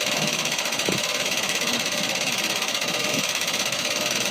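Hand-cranked gear winch of a small bascule bridge being turned by hand: a steady mechanical noise from the gearing.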